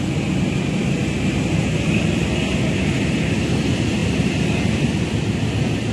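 Executive-class passenger train coaches rolling past a station platform: a steady low rumble of wheels and running gear with a constant hiss over it.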